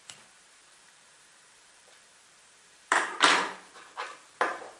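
Handling noise from a phone battery and its soldered wires being moved on a tabletop: a faint click, then about three seconds in, four short knocks and scrapes.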